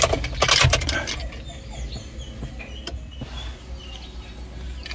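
Honda CR-V being started: the ignition key clicks and jingles and the starter cranks for about a second, then the engine settles to a quiet, steady idle.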